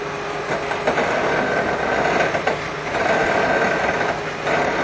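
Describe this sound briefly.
Land Rover Discovery's engine running at low revs as it crawls slowly over a rock ledge, a steady hum with a few short knocks.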